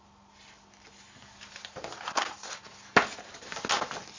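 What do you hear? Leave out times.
Pages of a photobook being turned and handled: several separate paper rustles and swishes.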